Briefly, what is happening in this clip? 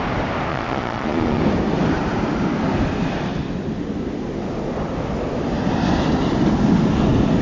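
Atlantic surf breaking and washing up the beach.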